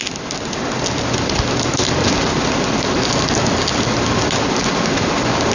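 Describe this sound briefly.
Crisp baked crust of a chocolate chip cookie crackling in scattered small snaps as hands grip it and start to bend it apart, over a faint hiss.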